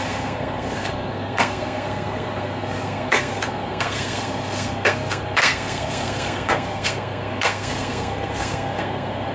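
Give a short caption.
Steel scraper and palette knife scraping and tapping on a marble slab as melted chocolate is spread and worked back together (tabling, to temper it), with scattered sharp clicks of the blades on the stone and against each other.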